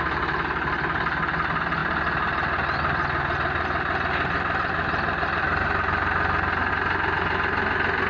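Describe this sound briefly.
New Holland 3630 TX Super tractor's three-cylinder diesel engine with inline fuel-injection pump, running steadily at idle.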